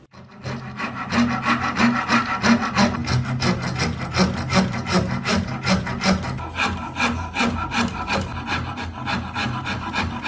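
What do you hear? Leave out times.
A coarse wood rasp is worked in steady back-and-forth strokes across a wooden hammer-handle blank held in a vise, shaping the new handle.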